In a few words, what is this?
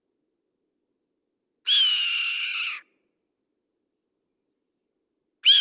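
hawk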